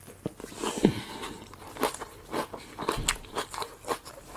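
A person chewing a mouthful of crunchy romaine lettuce taco, with irregular crunching and clicks.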